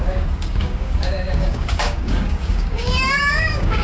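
Voices in a home, with a high-pitched child's voice calling out in the last second and a single sharp click about halfway through, over a steady low hum.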